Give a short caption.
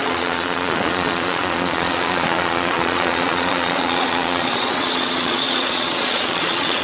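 Steady road and wind noise of riding on a motorcycle close behind an intercity bus, with engine sound slowly rising and falling in pitch.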